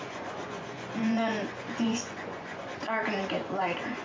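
Colored pencil rubbing faintly on paper as a drawing is coloured in. Short bits of a voice come in about a second in and again near the end.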